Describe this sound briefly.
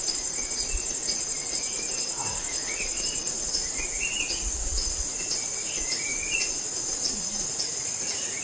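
Steady high-pitched drone of insects in tropical forest.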